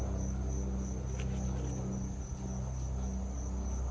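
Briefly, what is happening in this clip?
Crickets chirring in one steady high-pitched tone, over a louder, steady low rumble.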